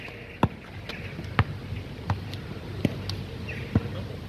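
A ball bounced repeatedly on an asphalt court: five thuds, a little under a second apart.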